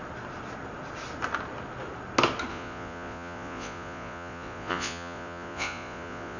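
A handful of sharp clicks and taps of wooden colour pencils being put down and picked up, the loudest about two seconds in, over a faint steady hiss.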